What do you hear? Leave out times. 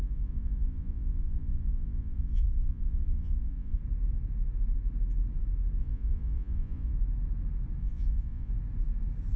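A car being driven, with a steady low rumble of road and engine noise.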